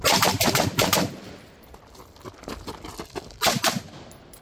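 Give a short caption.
AR-pattern carbine firing short, rapid bursts of rounds.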